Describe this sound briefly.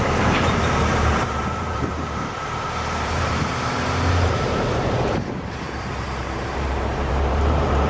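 Diesel freight locomotive rolling slowly past at close range: the engine's low rumble and the wheels running over the rails.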